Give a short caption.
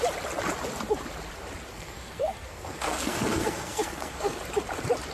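River water splashing and dripping.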